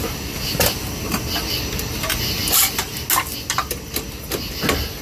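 A handful of sharp, separate clicks and light metal knocks, spaced about a second apart, as hands handle the steering nozzle of a Kodiak jet pump.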